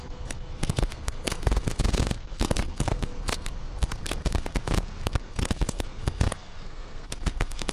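Heavy rain hitting a moving vehicle's roof and windshield: a dense, irregular crackle of drops that goes on without a break.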